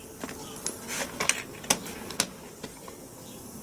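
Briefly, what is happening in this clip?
Light clicks and knocks of tools and sockets being handled.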